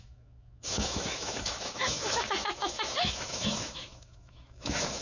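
Dry macaroni pasta rustling and rattling as a ferret digs and hops through it, starting about half a second in, with a quick run of short clucking sounds in the middle that fit the ferret's dooking during play.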